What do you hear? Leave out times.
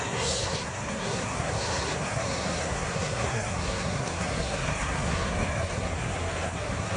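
Iseki rice combine harvester running steadily, its diesel engine and threshing gear making a constant low drone.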